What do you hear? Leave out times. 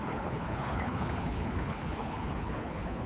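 Road traffic running steadily past a city bus stop.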